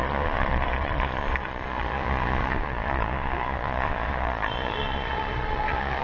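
Steady city traffic noise heard from a moving bicycle, with wind rumbling on the handlebar-mounted camera's microphone. A brief high squeal comes about four and a half seconds in.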